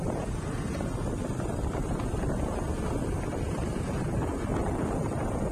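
Loud, steady wind rumble buffeting a phone's microphone while riding pillion on a moving motorcycle, with the ride's engine and road noise blurred into it.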